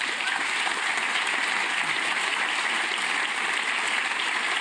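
A large audience applauding, steady dense clapping.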